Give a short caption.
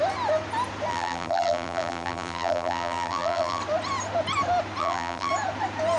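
A litter of Labrador puppies whimpering and yipping together.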